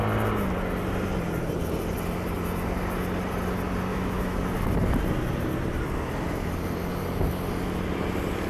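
Motorcycle engine running at a steady cruise, mixed with wind and road noise; its pitch steps down slightly about half a second in. Two brief knocks come midway.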